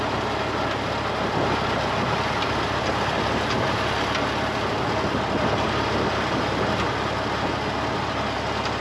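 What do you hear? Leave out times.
Heavy-duty tow truck's diesel engine running steadily at idle.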